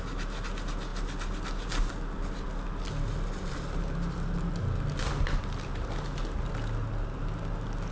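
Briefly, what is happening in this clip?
A kitchen knife cutting and scraping at tape-wrapped plastic packaging, with scattered crinkles and clicks at irregular moments over a steady low hum.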